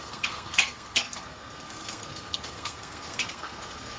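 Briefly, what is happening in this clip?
Stir-frying minced pork and sesbania flowers in a non-stick wok: the spatula clicks and scrapes against the pan at irregular moments over a faint sizzle.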